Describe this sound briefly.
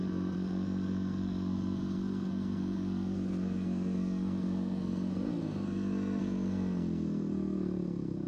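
Dirt bike engine running steadily at idle.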